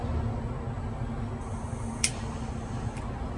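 Steady low background rumble, with a single sharp click about two seconds in as a small metal gum-pack pipe is handled.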